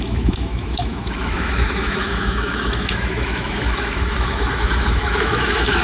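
Floodwater trickling and gurgling into a storm drain grate as a hand pulls wet leaves and twigs off it. The water sound grows steadily louder as the grate clears, with a couple of sharp clicks in the first few seconds.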